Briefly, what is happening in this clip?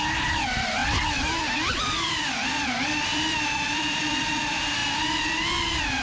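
Ducted 3.5-inch FPV cinewhoop drone's brushless motors and propellers whining steadily in flight.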